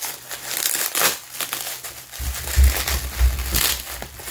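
Packing material crinkling and rustling in short bursts as hands rummage through a shipping box, with a low rumble coming in about halfway through.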